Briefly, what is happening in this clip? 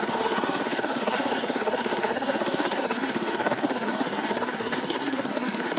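The Terrier miniature railway locomotive's engine running steadily under load with a fast, even throb as the train pulls up a short, sharp climb.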